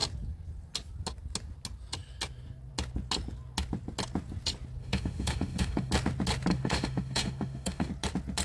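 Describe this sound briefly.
A run of sharp knocks and clicks as a steel rebar rod is worked against a wooden tree pole.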